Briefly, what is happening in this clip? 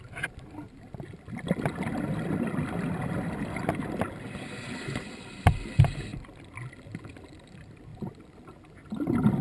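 Scuba diver breathing underwater: the regulator's exhaled bubbles gurgle in several long bursts full of small pops, with quieter gaps between breaths.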